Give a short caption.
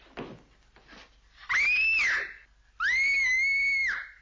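A girl screaming in fright.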